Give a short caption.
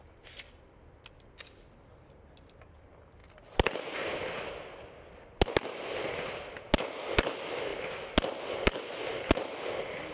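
Several handguns firing rapid, overlapping strings of shots at bowling pins.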